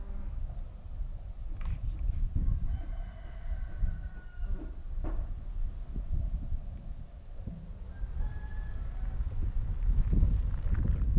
Kondopozhsky District, Republic of Karelia, Russia - Berezovka, quiet countryside
Binaural recordings. I suggest to listen with headphones and to turn up the volume
It was a warm afternoon in Berezovka, near Kondopoga, in the region of Karelia.
Recordings made with a Tascam DR-05 / from Lorenzo Minneci